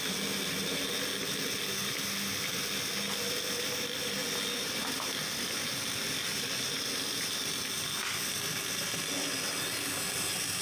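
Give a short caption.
Hornby OO gauge J94 model saddle-tank locomotive running along the track with a short goods train: a steady hissing running noise of its motor and wheels on the rails.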